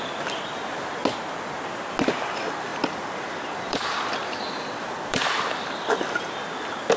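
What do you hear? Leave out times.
Forged-iron Megaton axe chopping wood.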